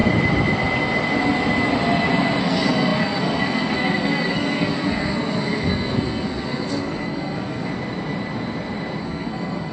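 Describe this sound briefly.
ÖBB Talent electric multiple unit running past the platform with a steady rumble of wheels on rail and a thin high tone.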